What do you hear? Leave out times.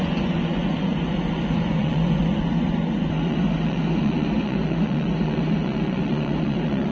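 Diesel engines of a JCB 3DX backhoe loader and nearby farm tractors running with a steady, even drone.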